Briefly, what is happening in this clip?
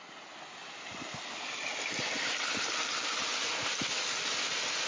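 Ground meat sizzling in a frying pan on a camp stove.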